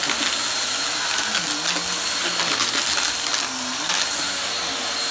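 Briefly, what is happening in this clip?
Upright vacuum cleaner running on carpet.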